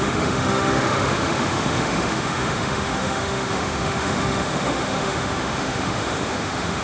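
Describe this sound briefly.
Suzuki SV650S's V-twin engine running at road speed under heavy wind noise on the microphone.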